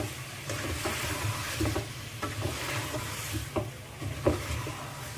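A spoon stirring a chunky chicken and potato mixture in an aluminium pot, with short scrapes and knocks against the pot about twice a second, over a steady sizzle of the food frying.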